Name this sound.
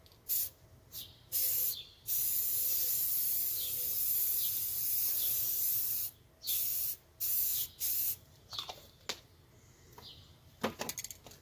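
spray paint can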